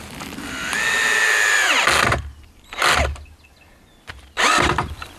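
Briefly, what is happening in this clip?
Power drill driving into timber.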